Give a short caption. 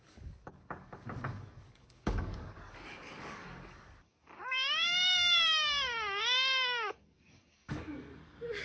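Tabby kitten meowing.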